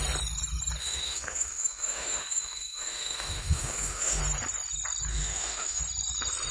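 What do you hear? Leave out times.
Night insects calling in a steady high-pitched chorus of several continuous trilling tones.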